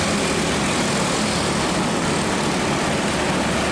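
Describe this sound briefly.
Motorcycle riding in traffic: a steady engine hum under continuous wind rushing over the microphone, with the engine note shifting a little as the speed changes.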